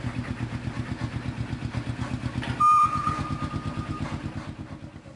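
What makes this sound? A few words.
steam locomotive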